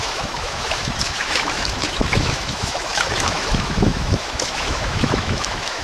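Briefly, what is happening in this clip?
Sea water lapping and splashing around a sea kayak as it is paddled: many small, irregular splashes over a steady wash.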